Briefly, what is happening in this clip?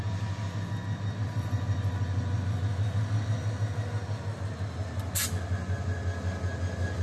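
Bangladesh Railway diesel-electric locomotive approaching and passing with its engine running in a deep steady drone that grows louder as it nears.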